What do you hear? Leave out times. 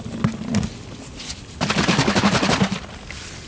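Plastic lid being fitted and pressed onto a plastic tub: a sharp click, short creaks, another click.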